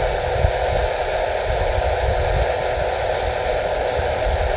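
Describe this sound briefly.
Radio receiver giving out a steady hiss of static with a faint hum underneath.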